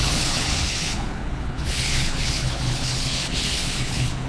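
A blackboard duster rubbing chalk off a chalkboard in several long wiping strokes with short pauses between them.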